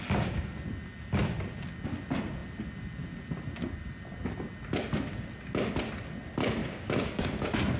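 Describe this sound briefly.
Many fireworks going off over a wide area.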